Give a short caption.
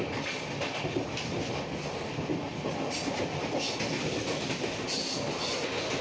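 Indian Railways LHB passenger coach running at speed, heard from inside: a steady rumble with wheels clicking over the rail joints and scattered short clicks and rattles.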